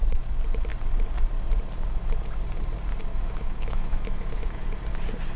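A loud low rumble with rapidly flickering loudness, and soft footsteps at a steady walking pace on a concrete sidewalk.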